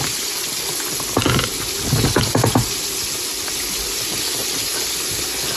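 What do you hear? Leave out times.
Floured chicken pieces frying in a pan of oil, a steady sizzle.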